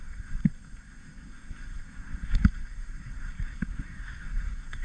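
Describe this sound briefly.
Rossignol Sin 7 skis scraping and skidding over packed snow through turns, with a low rumble and many knocks as the skis chatter over bumps.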